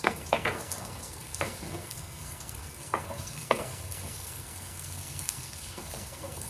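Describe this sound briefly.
Hot oil sizzling in a frying pan as fried garlic is scooped out into a bowl.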